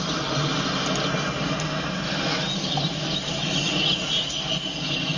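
Freight train passing: the steady rumble and clatter of covered hoppers, a tank car and boxcars rolling on the rails. A faint high-pitched whine joins about halfway through.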